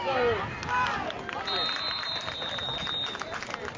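A whistle blown on a football field: one long, steady, shrill blast that starts a little under two seconds in and lasts about a second and a half. It follows shouting voices and comes over short, sharp clicks.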